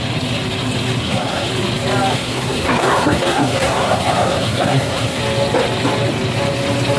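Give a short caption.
Meat sizzling as it fries in oil in a wok.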